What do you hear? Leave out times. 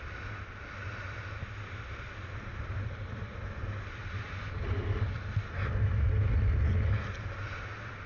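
Wind buffeting a helmet camera's microphone during a descent under an open parachute.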